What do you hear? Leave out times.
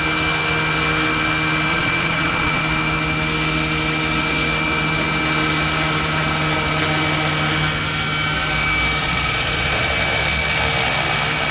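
Radio-controlled Bell 412 scale model helicopter (Roban Super Scale 800) spooling up and lifting off into a hover.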